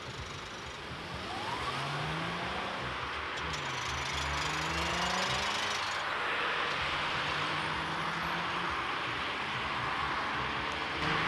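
Cars pulling away from a junction in turn, an engine rising in pitch as it accelerates, dropping about four seconds in at a gear change and rising again, over steady tyre and road noise. Another car gets louder near the end.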